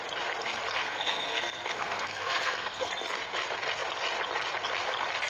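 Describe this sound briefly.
Close-miked ASMR eating: crunching and chewing of crisp panipuri shells and raw green chillies, a dense run of crackles that goes on without a break.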